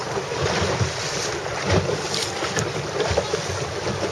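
Wind buffeting the microphone: a steady rushing noise with irregular low rumbling gusts.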